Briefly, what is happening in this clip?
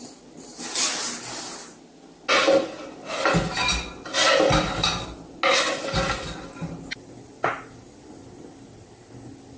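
Water running from a kitchen tap into the sink while rice and bulgur are washed.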